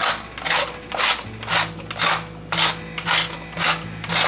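Wooden pepper mill grinding black pepper, in short grinding bursts about two a second, one for each twist.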